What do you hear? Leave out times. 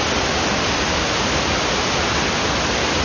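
Steady rushing of a boulder-cascade waterfall, foaming water pouring over rocks at high spring flow.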